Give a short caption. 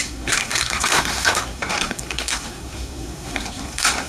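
Plastic snack packets crinkling as mixed nuts are tipped from them into a large plastic jar, the nuts falling in with many small clicks. It comes in several pours with pauses between.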